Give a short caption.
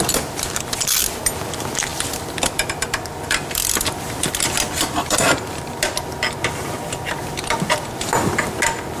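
Irregular metallic clicks and taps of a ratchet-driven wrench being worked on the steel fuel injector line nuts, loosening them a little at a time.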